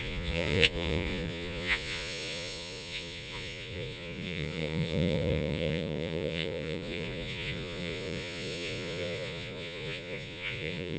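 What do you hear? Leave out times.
Scuba diver breathing through a regulator underwater: slow cycles of inhaled hiss and gurgling exhaled bubbles.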